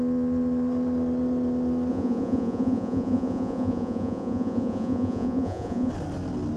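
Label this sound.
motorcycle engine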